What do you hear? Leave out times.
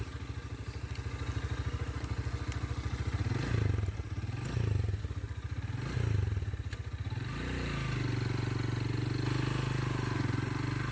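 Motorcycle engine running while being ridden along a rough dirt track.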